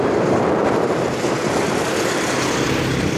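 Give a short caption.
Road traffic noise.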